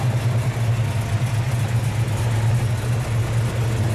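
1970 Plymouth 'Cuda's 440 Six Pack big-block V8 idling steadily, a strong, even low hum.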